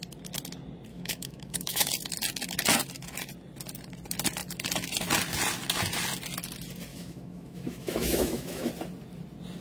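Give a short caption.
Trading-card pack wrapper crinkling and tearing open, with cards being handled and shuffled in irregular crackling strokes.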